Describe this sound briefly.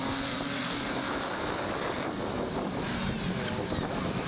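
Several super banger race cars, typically with 3-litre engines, running hard round the track in a continuous loud engine noise.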